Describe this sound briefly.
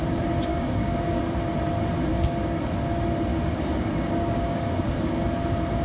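Steady cabin noise inside a Bombardier Challenger 350 business jet in flight: a constant rush of airflow and the drone of its two rear-mounted turbofan engines, with a steady hum running through it.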